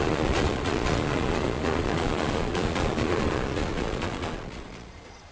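VIA Rail passenger train passing close by: a heavy rumble with wheels clacking over rail joints. About four seconds in, the sound falls away quickly to a much fainter background.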